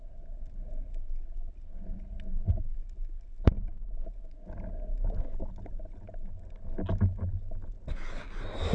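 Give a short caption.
Underwater sound heard through an action camera's housing: a low rumble of moving water with small knocks from handling the speargun, under a steady hum.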